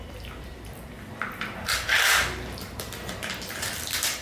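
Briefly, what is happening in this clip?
Foil seal crinkling as it is peeled off the plastic chocolate-cream cup of a Kings Joy egg, with small handling sounds from the plastic shell.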